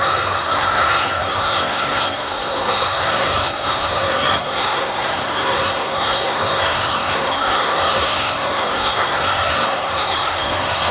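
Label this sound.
disc sander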